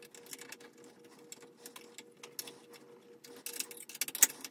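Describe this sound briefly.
Quick, irregular small metal clicks and ticks of a hand tool turning a screw as the rear fender screw on an electric scooter's swing arm is tightened.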